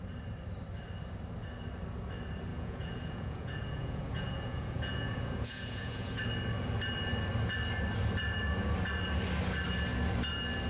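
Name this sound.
passenger train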